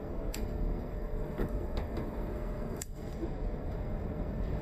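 Boat engine running steadily, with a few sharp clicks over it, the loudest just past two and a half seconds in.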